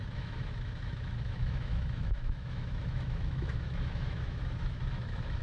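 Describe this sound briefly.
Six-wheel dump truck's diesel engine running steadily while its raised bed tips out a load of soil.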